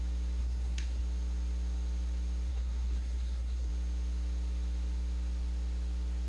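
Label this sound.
mains hum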